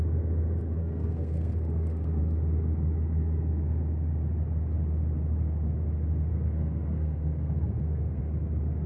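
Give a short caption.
Steady engine and road drone of a moving car, heard from inside the cabin.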